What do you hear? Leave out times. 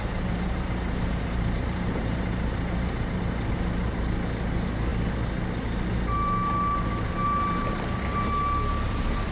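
Telehandler's diesel engine running steadily, with a few sharp metal clanks from the scaffold tubes.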